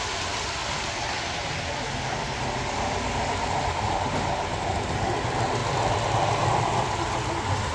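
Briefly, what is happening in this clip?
An HO-scale Rivarossi Santa Fe Blue Goose model steam locomotive's DCC sound decoder playing steady steam running sound through its small onboard speaker.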